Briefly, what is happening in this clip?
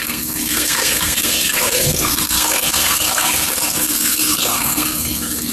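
A thick, fizzy beer-and-flour liquid being poured from a bowl into a pressure cooker pot.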